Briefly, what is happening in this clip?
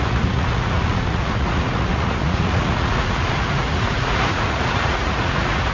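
Steady wind and rain of a severe tropical storm, with gusts buffeting the microphone in a constant low rumble under the hiss of the rain.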